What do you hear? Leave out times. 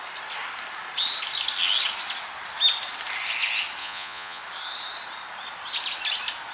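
Small birds chirping and singing in repeated short bursts over the steady sound of a flowing stream.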